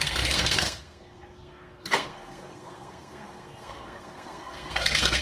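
Long-dormant Ford Thunderbird V8 being started: two loud bursts about a second long as it cranks and fires, one near the start and one near the end, with a single sharp pop between them.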